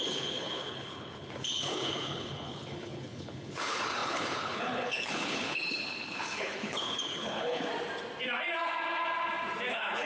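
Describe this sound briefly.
Badminton rally in an echoing sports hall.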